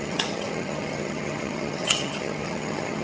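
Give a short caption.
Close-miked eating sounds: chewing rice and chicken liver curry, and fingers working the food on a steel plate, with three short clicks.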